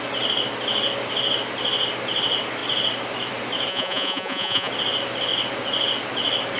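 A cricket chirping steadily, about two to three high chirps a second, with a sharp click at the very start.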